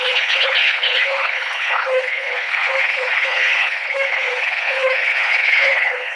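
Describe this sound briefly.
Frog chorus building up.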